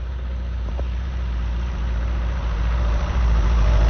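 A light airplane's piston engine and propeller drone steadily and grow gradually louder.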